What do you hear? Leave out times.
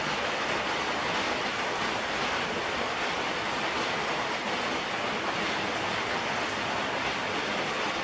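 Rain falling steadily on trees and a wooden deck, an even hiss that does not change.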